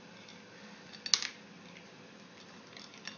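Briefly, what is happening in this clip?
Persian cat crunching dry kibble: a few short, crisp crunches at irregular intervals.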